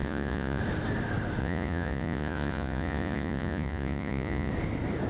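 Steady running noise of a road vehicle on the move, heard from on board: engine and road rumble with a faint wavering whine above it.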